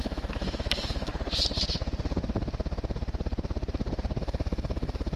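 Union Hugger ceiling fan running on high speed, its blades pushing air that buffets the microphone in a rapid, even low pulse.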